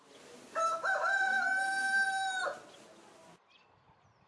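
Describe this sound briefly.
Roosters crowing.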